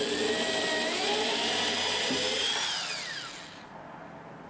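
Cordless drill driving a screw through a steel door hinge into the wooden door. Its motor whine climbs gradually, then winds down and stops about three and a half seconds in.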